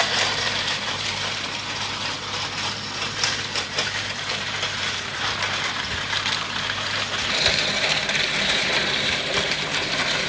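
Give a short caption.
Battery-powered Tomy toy trains running on plastic track: a steady whirring of the small motors and gears, with the wheels rattling and clicking over the track. It swells and fades as the trains come close and move away.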